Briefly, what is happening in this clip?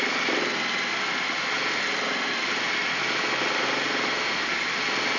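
Juki sewing machine running steadily at high speed, its needle stitching without a break as the fabric is moved freely under the foot.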